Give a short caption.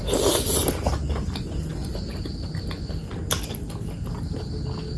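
Close-miked, wet chewing and biting of spicy mutton fat curry eaten by hand.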